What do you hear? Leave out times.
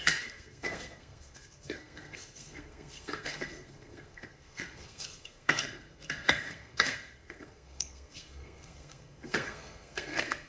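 Metal-on-metal clicks and clinks of grips (water pump pliers) gripping and nipping up the brass compression nut on a copper pipe fitting, in short separate strokes.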